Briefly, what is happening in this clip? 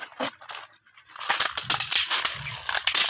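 Crackling, crunching handling noise of an eel trap being picked up and worked open.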